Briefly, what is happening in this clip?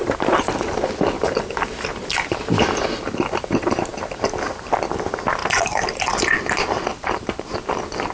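Close-miked biting and chewing of a sauced chicken drumstick.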